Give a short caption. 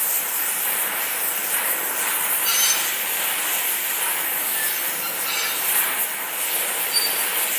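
Oxyacetylene torch flame hissing steadily and loudly as it heats a section of steel pipe for forging.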